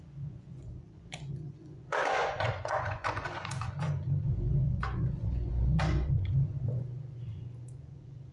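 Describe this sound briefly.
Smartphone packaging being handled: clear plastic film crinkling and rustling, with scattered light clicks and taps of the box parts and the charger.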